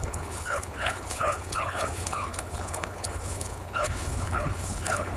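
Beagles baying: short, repeated calls about twice a second, some overlapping. Underneath are wind rumble on the microphone and dry grass crackling underfoot.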